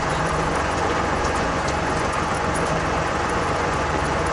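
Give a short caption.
Torpedo TD 55 tractor's air-cooled diesel engine running steadily under load while driving in four-wheel drive through deep wet snow.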